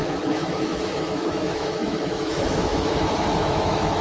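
Steady hum with a steady tone from a switched-on MultiPro MMAG 600 G-TY inverter welding machine idling with its cooling fan running. A deeper rumble and a second, higher tone join about three seconds in.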